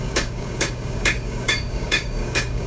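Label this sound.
hammer on anvil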